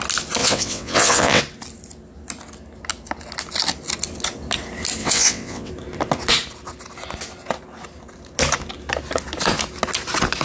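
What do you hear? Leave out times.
Fingernails scratching and picking at a clear tape seal on a small cardboard box, peeling and tearing it loose, with irregular scratchy clicks and a few louder bursts of rustling as the box is handled.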